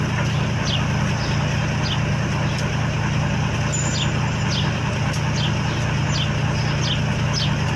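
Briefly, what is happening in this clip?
Outdoor ambience: a steady low hum throughout, with small birds chirping on and off.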